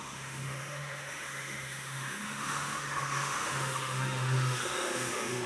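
A cab-over truck's engine running steadily as the truck drives through deep floodwater, with the rush and splash of the water it pushes aside growing louder as it comes closer.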